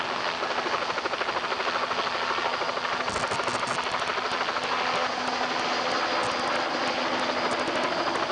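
Bell 206 JetRanger helicopter hovering and descending close by: a steady, loud turbine and main-rotor noise with a fast, even rotor beat.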